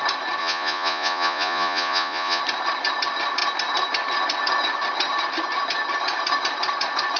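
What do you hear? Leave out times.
A 1942 Liner concrete mixer running on its R.A. Lister stationary engine, with a rapid, even mechanical clatter and a few steady tones over it. The old mixer is still in working order.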